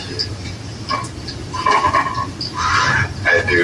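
Indistinct voice from a phone speaker playing back a short dialogue sound clip. It is faint and broken up at first and louder near the end.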